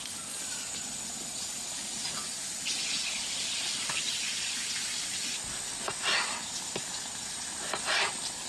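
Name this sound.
knocks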